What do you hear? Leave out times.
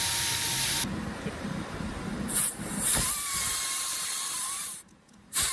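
Hissing and spraying in short, abruptly cut stretches as motorcycle fuel injectors are cleaned and tested.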